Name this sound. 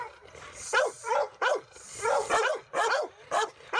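dog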